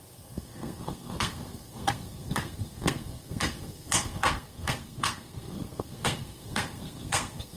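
Thin layered paratha dough being stretched and slapped against a countertop: a steady run of sharp slaps, about two a second, starting about one and a half seconds in.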